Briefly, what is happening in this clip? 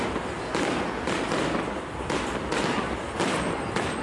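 Fireworks display.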